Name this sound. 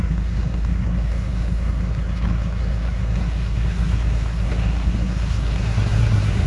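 SUV engine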